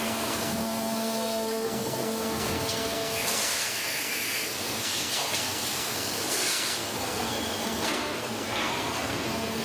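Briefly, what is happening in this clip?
Steady car-factory machinery noise.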